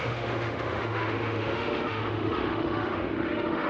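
Bristol Centaurus 18-cylinder sleeve-valve radial engine of a Hawker Fury ISS in flight, a loud, steady drone with propeller noise.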